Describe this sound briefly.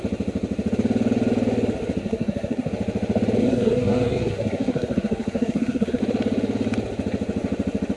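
ATV engine running at low revs over rocky ground.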